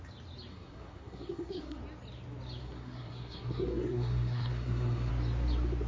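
Small birds chirping in quick short calls throughout, with low pigeon-like coos now and then; a low rumble swells about halfway through.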